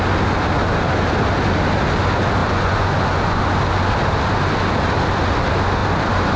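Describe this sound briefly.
Zenith STOL 750 light aircraft in flight, heard from a camera mounted out on the wing: a steady engine-and-propeller drone under a loud rush of airflow over the microphone.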